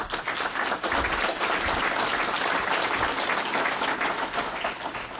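Audience applauding: many people clapping, starting suddenly and easing off near the end.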